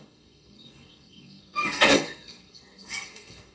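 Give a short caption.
Handling noise from someone working with small parts.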